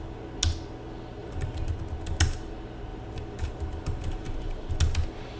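Typing on a computer keyboard: irregular keystrokes with a couple of louder key presses, thinning out and stopping about five seconds in.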